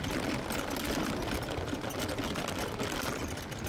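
A small vehicle's motor whirring steadily as it rolls over a rough dirt track, with scattered crunching and rattling clicks from the ride.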